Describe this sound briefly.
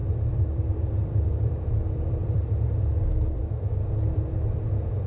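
Sany hydraulic excavator's diesel engine running steadily, heard from inside the operator's cab as the boom and bucket dig.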